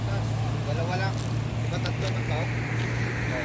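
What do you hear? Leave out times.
Highway traffic.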